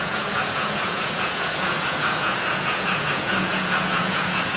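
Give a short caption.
Model railway trains running on the layout.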